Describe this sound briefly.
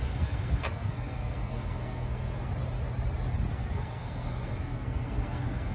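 A car engine idling: a steady low hum under even outdoor background noise.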